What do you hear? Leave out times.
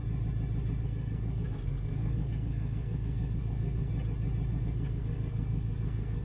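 Off-road buggy's engine idling steadily, running the hydraulic power-steering pump that drives the rear-steer rams while they are cycled.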